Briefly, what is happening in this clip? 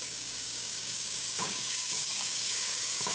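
Onion, spices and fresh garlic sizzling in hot oil in a stainless steel pot over high heat, the sizzle growing a little louder. A spatula stirs the mix, knocking against the pot a couple of times.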